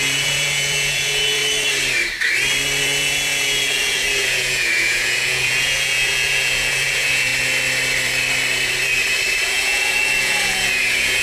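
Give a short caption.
Mini 3-channel electric RC helicopter (DFD F103 flown without its turbines) in flight, its rotors and little electric motors giving a steady high-pitched whine.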